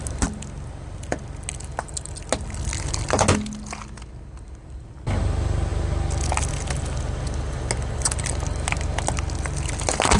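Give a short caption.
Car tyre rolling over brittle objects and crushing them: a run of sharp cracks and snaps over a low rumble. The sound comes in several short takes that cut abruptly from one to the next.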